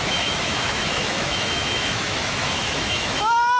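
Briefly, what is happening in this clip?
Steady loud rushing of a muddy flood torrent released by a dam collapse, with onlookers giving about five short shouts spread through it.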